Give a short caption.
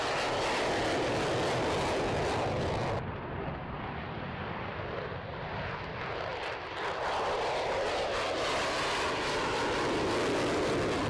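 Loud jet engine noise from an F-35 Lightning II's single Pratt & Whitney F135 turbofan, in several clips joined by abrupt cuts, each segment a dense, steady rush of noise.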